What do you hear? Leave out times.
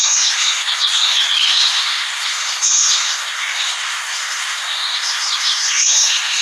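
Birds chirping and singing.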